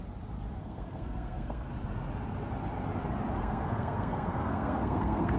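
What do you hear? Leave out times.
A car driving past on the street.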